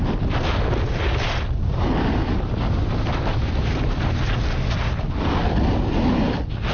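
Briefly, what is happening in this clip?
Wind rushing over the microphone of a snowboarder riding down a ski piste.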